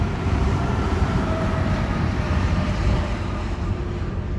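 A vehicle passing close by, its tyre and engine noise swelling toward the middle and easing off near the end, over a low rumble of wind on the microphone.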